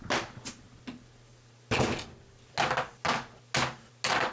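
A run of hard clacks and thunks, roughly one every half second, as sharpening stones in plastic holders and parts of a blade-angle sharpening system are set down one after another on a cutting mat.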